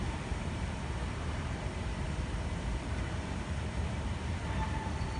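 Steady low rumble and hum of a tram standing at a platform, heard in a large, echoing station hall.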